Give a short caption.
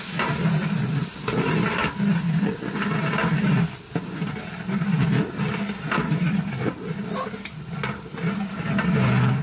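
Long-handled ladle stirring khichuri in a large aluminium pot, scraping and clinking irregularly against the pot's sides and bottom, over a faint sizzle of the food cooking.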